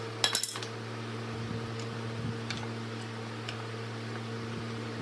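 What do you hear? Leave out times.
Wooden slats clacking and knocking lightly against each other and the workbench as they are shifted into line.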